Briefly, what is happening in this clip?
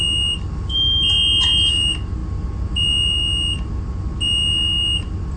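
Ship's engine telegraph alarm beeping as the telegraph handle is moved through its orders during a telegraph test.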